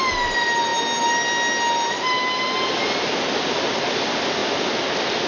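Indri singing: one long wailing note that falls slightly in pitch and fades out about two and a half seconds in, over the steady rush of a river cascading over rocks.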